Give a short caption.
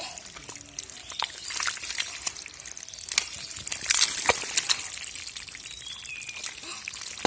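Hands and feet working through thick wet mud: irregular squelches, sucks and small splashes.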